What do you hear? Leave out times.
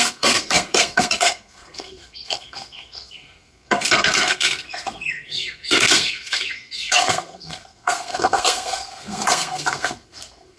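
Chopped berries being mixed into a green chili and coriander mixture in a metal pot: repeated clinks and scrapes of metal.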